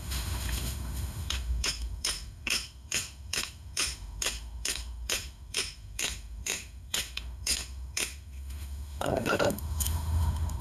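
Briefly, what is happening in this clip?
A hammer striking a Fischer drop-in anchor setting tool.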